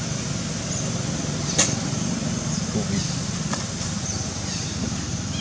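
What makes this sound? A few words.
ambience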